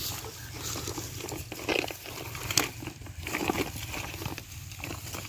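Rustling and crunching of a nylon cast net and dry grass as hands pull caught fish from the mesh, with scattered small clicks and taps over a low steady hum.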